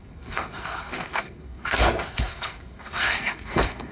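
Hardcover coloring books being handled on a table: a book closed and lifted, with paper and plastic cover rustling and several light knocks, the loudest a sharp knock about two seconds in.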